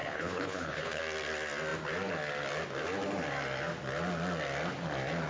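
Trail-bike engine revving hard under load on a steep dirt climb, its pitch rising and falling about twice a second as the throttle is worked.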